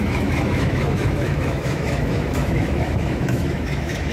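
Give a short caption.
Indian Railways express passenger coach running along the line, heard from its open door: a steady rumble of wheels and rushing air with clickety-clack over the rail joints.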